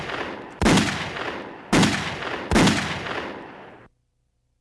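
Four loud bangs about a second apart, each ringing out in a long echoing decay; the sound then cuts off abruptly to dead silence about four seconds in.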